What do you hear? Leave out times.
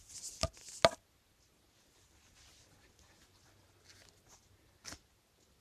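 Handling a paper, cardboard and duct-tape replica lever-action shotgun.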